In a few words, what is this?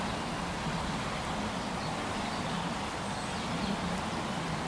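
cricket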